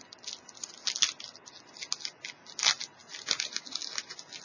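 Foil wrapper of a 2012-13 Panini Past and Present basketball card pack crinkling and tearing as it is opened by hand. It gives irregular crackles, loudest about a second in and again near three seconds.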